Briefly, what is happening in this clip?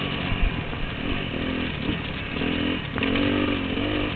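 Dirt bike engine under hard riding on a trail, the engine note rising and falling over and over as the rider throttles on and off. A few sharp knocks are heard over the engine.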